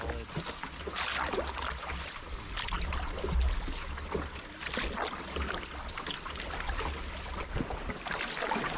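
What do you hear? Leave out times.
Canoe paddle strokes in calm water.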